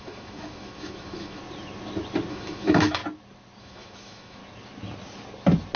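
Handling noise from a screwdriver and small metal screws on the workbench while the case screws of a Yaesu FRG-7700 receiver are taken out: a sharp click at the start, one louder clattering knock about two and a half seconds in, and a quick run of clicks and clatter near the end.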